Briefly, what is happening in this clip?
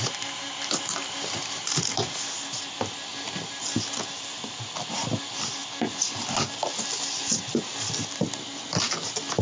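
Knife cutting the packing tape on a cardboard shipping box and the flaps being pulled open: scattered scrapes and rustles of cardboard with sharp clicks and knocks.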